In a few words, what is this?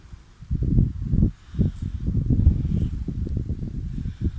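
microphone noise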